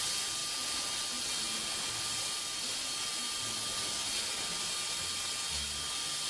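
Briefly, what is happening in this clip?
CNC milling machine's end mill cutting an aluminum plate, heard as a steady hiss from the nozzle blowing at the cutter over a steady high cutting whine.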